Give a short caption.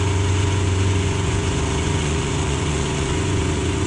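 Supermarine Spitfire's Rolls-Royce Merlin engine and propeller passing, its note sliding steadily lower with a sweeping, phasing quality.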